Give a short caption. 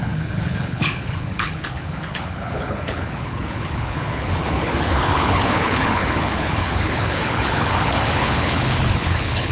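Road traffic on a wet street under a steady low engine hum.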